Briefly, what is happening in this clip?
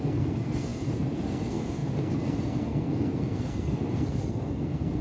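Diesel-hauled freight train of tank wagons passing through at speed.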